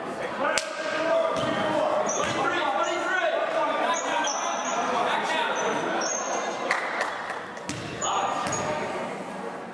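A basketball bouncing a few times on a hardwood gym floor, heard as sharp knocks, under indistinct chatter from players and spectators that echoes in a large hall.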